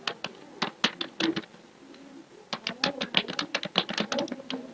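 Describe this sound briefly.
Computer keyboard keys typed quickly in short bursts, faint clicking with brief pauses between runs of keystrokes.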